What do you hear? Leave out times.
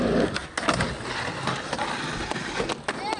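Skateboard wheels rolling over concrete, the rolling noise swelling and fading as the boards pass, with several sharp clacks of the board against the ground.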